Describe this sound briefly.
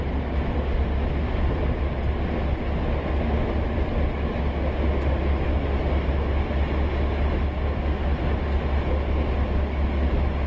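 NZR Da class (EMD G12) diesel-electric locomotive's EMD 567 two-stroke engine running steadily under power while the train is moving, heard close up from on board, with wheel and rail noise.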